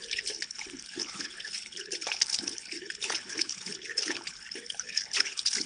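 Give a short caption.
Face being rinsed with handfuls of water, splashing and running back down into a basin, over a steady hiss of a running tap, as facial cleanser is washed off.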